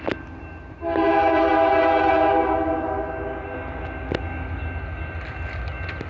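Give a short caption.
Union Pacific diesel locomotive's air horn sounding four blasts: long, long, short, long, the standard grade-crossing signal. The last blast is the loudest, and the locomotives' low rumble grows as the train draws near. There are a few sharp clicks along the way.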